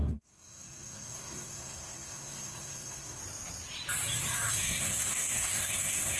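Insects in tropical forest keeping up a steady high-pitched drone, with birds chirping over it. It gets louder about three and a half seconds in.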